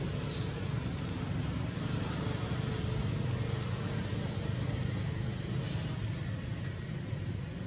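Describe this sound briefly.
Steady low rumble of outdoor background noise.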